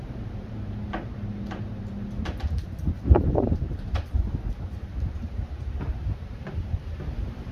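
Footsteps and shifting weight on a plywood bed slide in a pickup bed: scattered light clicks and knocks, with a louder knock and a brief creak about three seconds in.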